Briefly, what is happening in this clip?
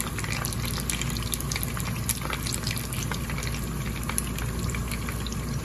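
Batter-coated chicken strips deep-frying in oil in a frying pan on a low flame.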